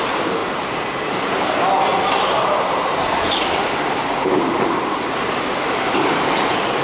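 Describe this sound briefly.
Several small electric radio-controlled race cars running laps on a carpet track, their motors whining and rising and falling in pitch as they speed up and slow down through the corners.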